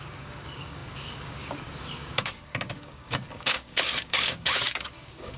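Cordless 20-volt impact tool, with a socket on an extension, working a 15 mm steering-column mounting bolt loose. It starts with a few sharp clicks and knocks, then about two-thirds of the way in come short loud bursts of hammering. A low steady hum runs under the first half.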